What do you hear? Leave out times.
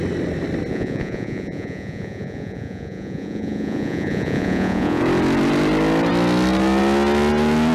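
A 650cc twin-cylinder racing motorcycle engine, heard from on board the bike.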